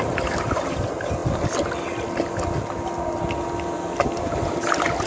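Water lapping and slapping against the hull of a small open skiff on a choppy sea, with wind buffeting the microphone in irregular low rumbles.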